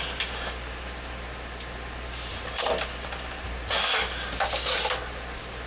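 Plastic drafting tools rubbing and sliding over paper on a drafting table as a scale ruler is moved aside and a triangle is slid into place. There are a few short scrapes, the loudest about four seconds in, and a small click near the end.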